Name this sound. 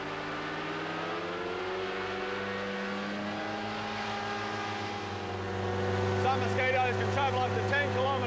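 hovercraft engine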